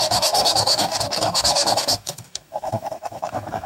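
Scratch-off coating of a paper lottery scratchcard being rubbed away in quick, rapid back-and-forth strokes. The scratching pauses briefly a little over one and a half seconds in, then carries on more lightly.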